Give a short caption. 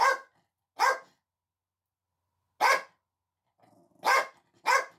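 A dog barking: nine short, sharp barks, a pause after the first three.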